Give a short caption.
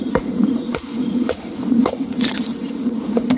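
Husqvarna hand axe splitting small pieces of wood on a chopping stump. The blade chops into the wood again and again with about a dozen sharp, irregularly spaced strikes, and the wood cracks as it splits.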